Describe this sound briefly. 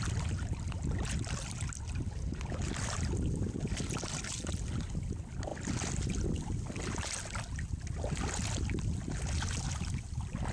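Sandalled feet wading through shallow water.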